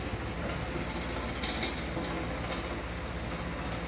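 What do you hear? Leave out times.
Bomag single-drum road roller's diesel engine running as the roller compacts loose stone fill: a steady low rumble with a fast, even pulsing.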